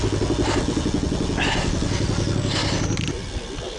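Hard panting from a road cyclist worn out at the top of a steep climb, about one breath a second. Under it, a low engine rumble cuts off about three seconds in.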